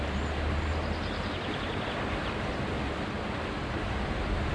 ratingen, scharzbachtal, hackenbergweg, brücke
aufnhame morgens, auf brücke über kleinen lebhaften bach
- soundmap nrw
project: social ambiences/ listen to the people - in & outdoor nearfield recordings